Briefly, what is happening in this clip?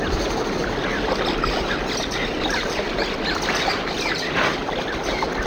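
Crocodile hatchlings chirping: many short, high calls scattered throughout, over a steady wash of shallow moving water.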